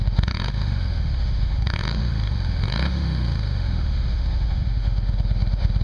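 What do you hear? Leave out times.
Harley-Davidson touring motorcycle's V-twin running through stock headers with catalyst and SuperTrapp Stout 4-inch slip-on mufflers.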